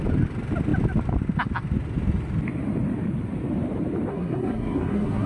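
Motorcycle engine running steadily while riding, with wind buffeting the microphone.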